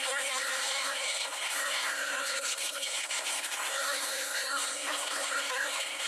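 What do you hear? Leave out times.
Handheld orbital car waxer running, its small motor buzzing steadily as the soft pad, loaded with rubbing compound, is worked over an oxidized plastic headlight lens. The pitch wavers slightly as the buffer is pressed and moved.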